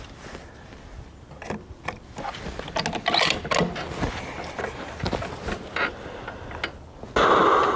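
Scattered metallic clicks and clacks of a bolt-action rifle being handled between shots, the loudest a quick pair about three seconds in, followed near the end by a brief rustling burst.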